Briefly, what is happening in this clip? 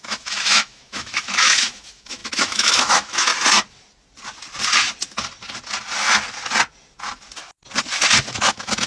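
Steel plastering spatula scraping and smearing wet cement mortar onto a brick stove.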